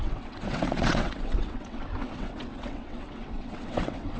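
Loaded touring bicycle moving over rough grass: tyres swishing through the grass with rustling and small knocks from the bike and its bags, in short bursts about a second in and again near the end.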